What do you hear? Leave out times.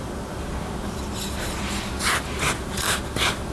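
Wooden spoon stirring dry sugar, cornstarch and cinnamon powder in a ceramic bowl.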